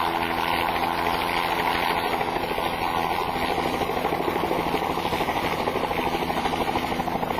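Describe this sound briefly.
Air ambulance helicopter on final approach and landing: the rapid beat of its rotor, over a steady engine hum, grows steadily louder as it comes in low and settles near the ground.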